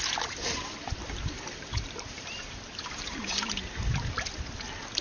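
Hands splashing and sloshing in muddy water inside a flooded hole, irregular and uneven, with a few low thumps as the arms move in the water.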